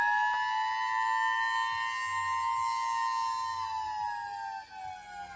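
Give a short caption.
Antique fire truck's siren wailing slowly.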